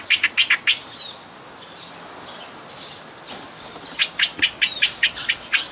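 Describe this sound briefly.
Streak-eared bulbul calling.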